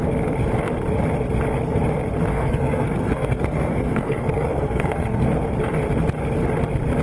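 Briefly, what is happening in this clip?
Skateboard wheels rolling fast over rough asphalt: a loud, steady road roar with a hum running through it, picked up by a camera mounted right under the board beside the truck.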